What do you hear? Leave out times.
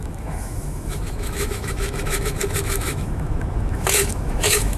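Shaken daiquiri poured from a stainless Boston shaker tin through a Hawthorne strainer into a coupe glass: a thin stream of liquid with a faint crackle of ice shards.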